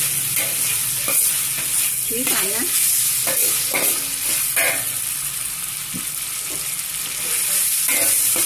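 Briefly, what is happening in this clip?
Diced pork sizzling in hot oil in a wok while a metal spoon stirs it, with frequent scrapes and clinks of the spoon against the pan.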